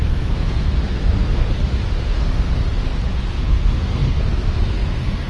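Wind buffeting the camera microphone: a steady low rumble with hiss above it and no distinct events.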